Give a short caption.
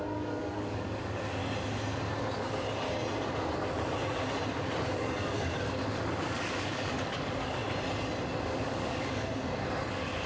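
CSX freight diesel locomotive passing close with its multi-note horn sounding.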